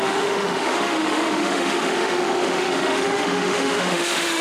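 Race trucks' engines running around a dirt oval, several engine notes at once, gradually falling in pitch.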